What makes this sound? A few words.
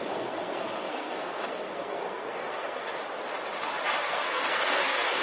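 ocean waves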